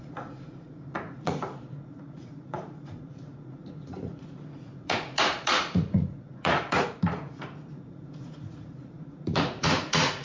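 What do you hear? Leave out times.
Claw hammer knocking laminate flooring planks tight into place. First a few scattered knocks.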